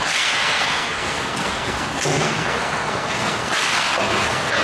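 Ice hockey skate blades scraping and carving the ice in repeated hissing strokes, with some thuds.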